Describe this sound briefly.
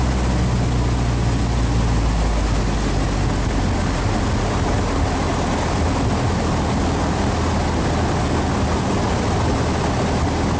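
Maule MX-7's engine and propeller drone, heard from inside the cockpit.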